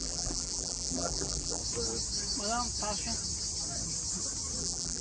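A steady, high-pitched insect chorus shrilling without a break, with indistinct voices of people talking underneath.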